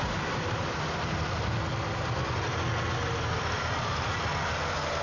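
Off-road vehicle engine running steadily with a deep, even hum.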